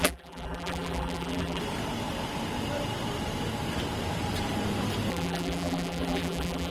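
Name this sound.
car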